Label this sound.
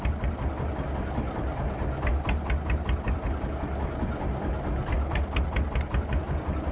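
boat engine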